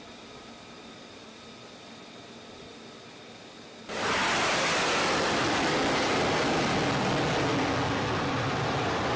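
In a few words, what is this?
jet engine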